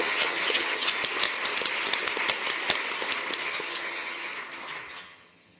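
Audience applauding, dense clapping that fades out about five seconds in.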